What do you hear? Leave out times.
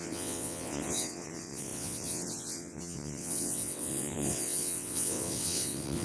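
Double-stack container train rolling past close by: a steady rumble of steel wheels on rail, with clicks over the rail joints and thin high wheel squeals now and then.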